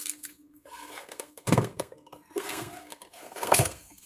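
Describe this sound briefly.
Handling noise: clicks, knocks and scraping as the big plastic case of an electric fencer is moved and turned around on a workbench.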